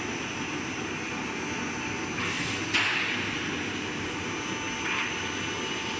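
Steady factory machinery noise from a steel pole production line running, with a faint high whine. A short hiss ends in a sharp knock about two and a half seconds in.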